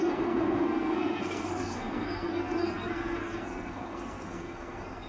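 LINT 41 diesel railcar running on the line, a steady engine hum over rail rumble that fades as it draws away. Small birds chirp over it.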